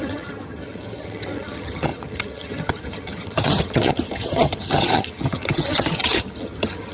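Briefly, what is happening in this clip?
Honeybees buzzing around an opened nucleus hive, a steady hum, broken by repeated sharp scrapes and knocks as the hive is opened and its frames are worked.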